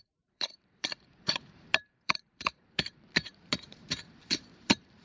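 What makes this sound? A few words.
digging tool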